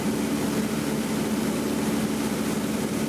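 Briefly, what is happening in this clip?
Cessna 172's piston engine and propeller running steadily in flight, heard from inside the cabin: a loud, even drone with a strong low tone over a constant rushing noise.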